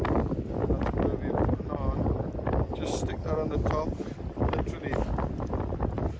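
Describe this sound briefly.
Strong wind buffeting the microphone, a dense low rumble that swells and drops.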